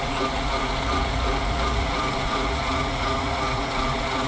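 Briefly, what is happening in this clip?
Cordless drill driver running at a steady speed with a steady whine, spinning a three-way cutter in a Hornady case trimmer as it trims, chamfers and deburrs the neck of a brass case.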